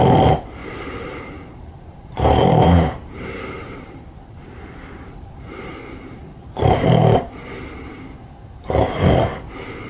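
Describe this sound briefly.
A man doing mock snoring while pretending to nap.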